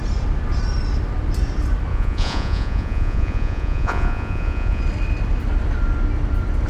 Puerto, Valparaíso, Chile - harbour ambience
It's difficult to access the sea in Valparaiso, because of the harbour and military araeas. harbour ambience
(Sony PCM D50, DPA4060)